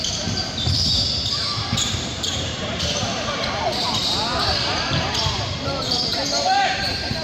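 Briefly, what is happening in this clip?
Basketball bouncing on an indoor court during play, with spectators' voices over it, echoing in a large gym.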